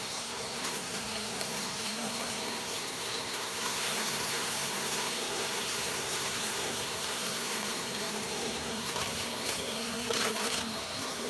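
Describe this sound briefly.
Bagless upright vacuum cleaner running steadily on carpet, its motor hum wavering a little in pitch as it is pushed back and forth while it picks up fine dirt with a very light crunch.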